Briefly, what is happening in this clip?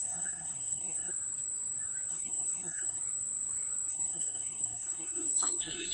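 Creekside ambience: a steady high-pitched insect drone, birds chirping on and off, and a few sharp clicks from handling the rod and catch.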